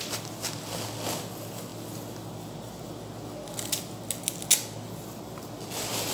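Scissors snipping mint stems, a few quick sharp snips about three and a half to four and a half seconds in, with the rustle of the leafy stems being handled.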